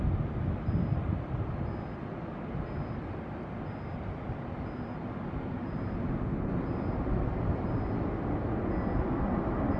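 Jet engine noise from an Airbus A320-214 landing: a steady rumble that grows louder over the last few seconds as the airliner reaches the runway.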